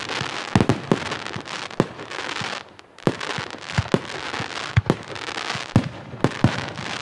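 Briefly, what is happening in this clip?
Firework battery (the Mega Starlight Show combination) firing shot after shot.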